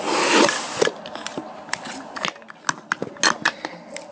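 Handling noise: a brief rustle, then about half a dozen sharp clicks and taps of small plastic lip balm tubes and tins being handled.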